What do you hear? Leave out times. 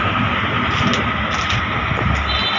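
Steady background noise, an even rushing hiss with a faint high hum.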